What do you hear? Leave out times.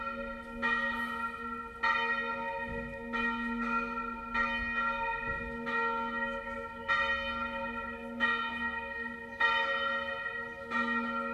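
A single church bell, the B-flat bell of 276 kg cast by Achille Mazzola in 1928, swung in full Tyrolean style.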